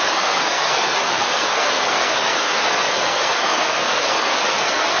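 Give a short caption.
Steady, even rush of falling and running water from a desert-canyon waterfall and its creek, with no let-up.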